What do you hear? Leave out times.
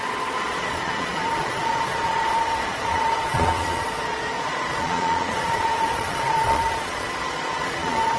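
TAB T6 Pro cordless wet-dry vacuum mop running steadily as it is pushed over loose chocolate chips on a hard floor: an even suction hiss with a steady high whine from the motor.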